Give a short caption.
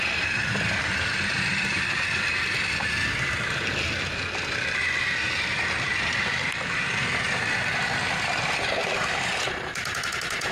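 Trackmaster motorized toy train engine running along plastic track: a steady motor whine with the rattle of the wheels and gears.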